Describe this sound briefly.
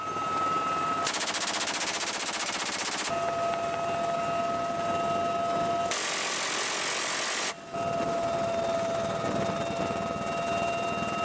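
Inside a UH-1Y Venom helicopter's open cabin.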